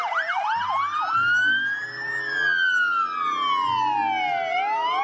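Several police car sirens sounding at once. One starts on a fast yelp, about three sweeps a second, and within the first second slows into a long rising and falling wail, while other sirens wail over it with their pitches crossing. Engines hum beneath.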